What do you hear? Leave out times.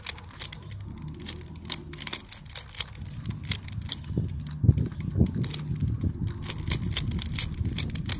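A 3x3 Rubik's cube being turned fast by hand: a rapid run of small plastic clicks and rattles as the layers snap round.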